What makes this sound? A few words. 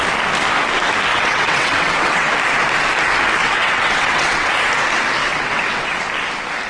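audience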